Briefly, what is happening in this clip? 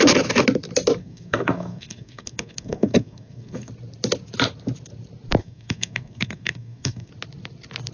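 Fingernails and pliers working a small clear plastic Toy Mini Brands capsule packed with powder.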